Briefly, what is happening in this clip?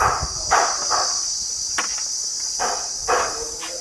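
Steady, high-pitched insect chorus running under the scene.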